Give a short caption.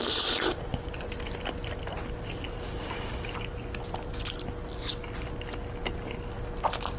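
A person eating chewy noodles close to the microphone: soft chewing and mouth clicks throughout.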